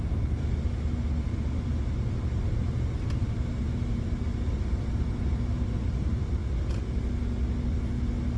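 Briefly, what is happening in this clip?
Steady road and engine noise heard inside a Hyundai Elantra's cabin at highway speed: a continuous low rumble of tyres on the road with a faint hum.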